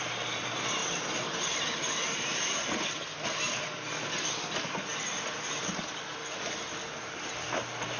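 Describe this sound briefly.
Two radio-controlled monster trucks racing on a dirt track: their motors whine, rising and falling in pitch as the throttle changes, over tyre noise on dirt, with a few short knocks as they land off ramps.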